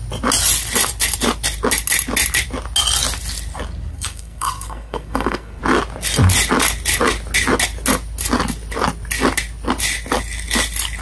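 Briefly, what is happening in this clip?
Close-up crunching and chewing of crisp, dry-fried Mie Sedaap instant noodles: a dense run of crackly bites, one after another.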